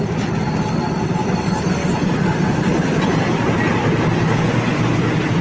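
Bangladesh Railway diesel-electric locomotive 2508's engine running with a steady, low hum, a little louder in the middle.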